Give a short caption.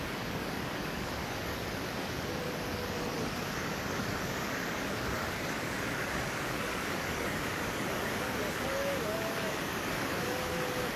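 Steady rushing of a rocky river cascade, white water pouring and splashing over granite boulders.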